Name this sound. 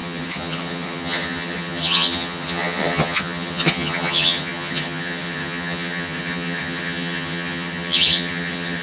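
bird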